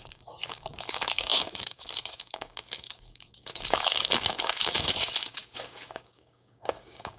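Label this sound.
plastic wrapper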